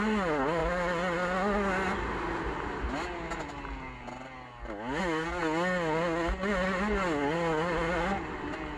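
KTM 125 two-stroke enduro motorcycle engine running hard, its pitch climbing and dropping again and again as the rider works the throttle and gears. It backs off around three seconds in, revs up again about a second and a half later, and eases off once more near the end, over a steady low rumble.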